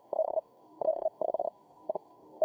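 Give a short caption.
Feld Hell amateur radio signal on the 40 m band heard through a shortwave receiver: a tone near 600 Hz keyed rapidly on and off in short runs, one run per character being sent, with brief gaps between words. Receiver hiss fills the gaps, all cut off above about 1 kHz by the receiver's filter.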